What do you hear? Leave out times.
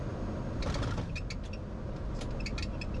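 Airliner cockpit noise during the landing rollout: a steady, loud low rumble of the wheels and engines on the runway.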